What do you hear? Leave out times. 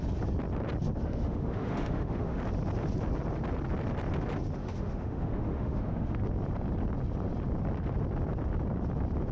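Wind buffeting the microphone held out of a moving passenger train, over the steady running noise of the coach on the rails.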